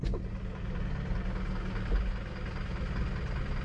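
Car engine idling steadily, heard from inside the cabin, with a brief click just after the start.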